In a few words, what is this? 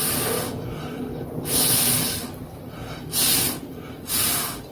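blowing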